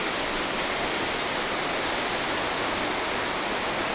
土板產業道路, Tuban, Daren Township - Standing on the cliff
Early morning mountain, Standing on the cliff, Bird cry, Stream sound